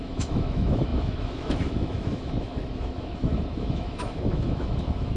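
Steady low rumble of a fishing boat's engine, with a few short sharp clicks.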